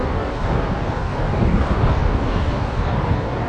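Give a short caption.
Steady rush of wind buffeting the microphone over rough water churned by the dam's running generators and lock release.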